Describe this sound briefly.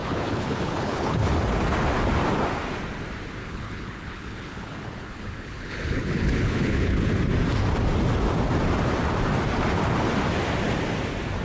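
Ocean waves breaking and washing up the beach.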